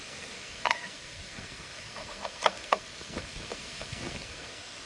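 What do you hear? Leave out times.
A few faint, scattered clicks and knocks.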